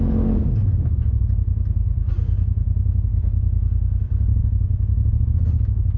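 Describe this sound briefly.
A Polaris RZR side-by-side's engine running under load.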